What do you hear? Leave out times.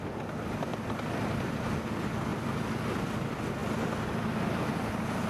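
Miniature railway diesel locomotive's engine droning steadily as it hauls the train, heard from a riding passenger car, with the running noise of the train and wind on the microphone.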